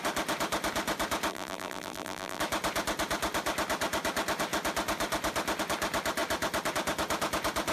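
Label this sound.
machine gun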